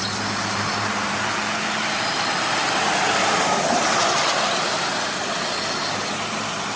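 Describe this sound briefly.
Street traffic sound.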